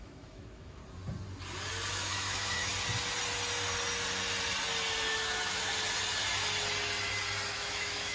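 A steady rushing machine noise starts abruptly about one and a half seconds in and holds, with a faint hum and a single held tone underneath.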